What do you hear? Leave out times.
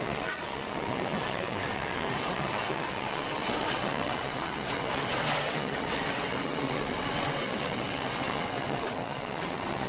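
Train rolling past: a steady rumble of wheels on rail with a clickety-clack over the rail joints.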